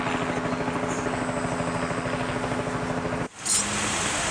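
A large engine running steadily with a fast, even throb. About three and a half seconds in it cuts off abruptly to a different, lighter engine and traffic noise.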